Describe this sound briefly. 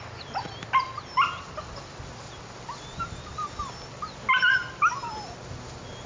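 Nine-week-old Belgian Malinois puppy giving rapid high-pitched yips and whines in excited bursts during rag play.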